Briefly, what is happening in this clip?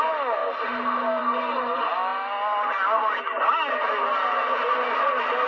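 Galaxy DX 959 CB radio receiving a busy channel 28: garbled, overlapping voices from several stations talking over each other, with whistles and squeals mixed in, in thin band-limited radio audio.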